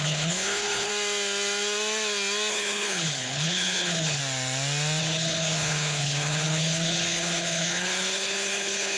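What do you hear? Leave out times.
Stihl two-stroke chainsaw cutting a log, its revs dipping and recovering again and again as the chain bites into the wood.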